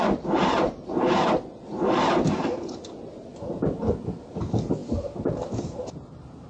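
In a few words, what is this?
car engine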